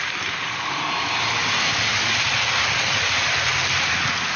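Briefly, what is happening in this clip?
Model trains running past at close range: a steady whirring rumble of electric motors and wheels on the rails.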